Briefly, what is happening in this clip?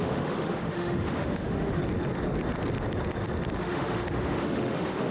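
Wind rushing over the microphone of a moving motorcycle, with the steady running of a 2007 Triumph Sprint ST 1050's three-cylinder engine under it and a faint steady tone holding throughout.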